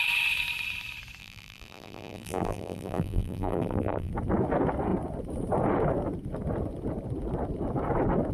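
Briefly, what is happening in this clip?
Netafim MegaNet impact sprinkler spraying water: a steady hiss of spray.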